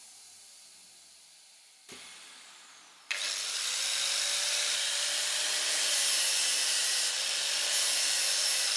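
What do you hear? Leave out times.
Electric power tool motor running steadily.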